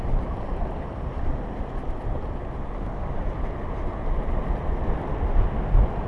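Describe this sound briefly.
Wind buffeting the camera microphone of a rider coasting downhill on a Trottibike scooter: a steady, rough rumble that keeps rising and falling in loudness.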